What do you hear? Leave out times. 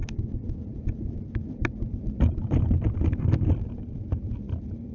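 Muffled low rumble picked up by a dashcam's microphone sealed in a plastic food-container box as it sinks underwater.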